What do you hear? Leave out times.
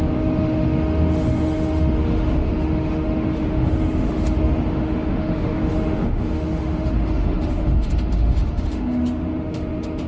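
Excavator's diesel engine and hydraulics running steadily while the bucket digs into dirt, with a constant hum, a low rumble that swells a few times, and scattered clicks and clatter of stones and clods.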